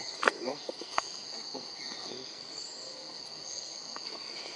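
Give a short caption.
A steady, high-pitched chorus of insects drones throughout.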